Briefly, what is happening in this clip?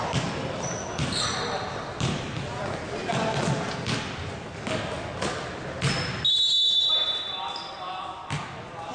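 A basketball being dribbled and bouncing on a wooden indoor court during a game, with players' voices calling out in a large hall.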